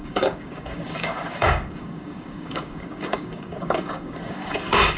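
Stacks of board-game cards being squared and set into a card storage box: scattered light taps and clicks, with two sharper knocks about one and a half seconds in and again near the end, the second the loudest.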